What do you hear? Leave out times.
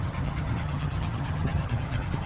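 Dogs panting and breathing hard while tugging on a red rubber toy held in their mouths, over a low steady rumble, with a few soft thumps.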